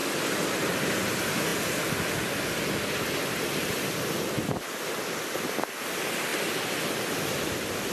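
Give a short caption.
Sea waves breaking and washing over a rocky, pebbly shore, a continuous rush that swells and eases, with wind buffeting the microphone.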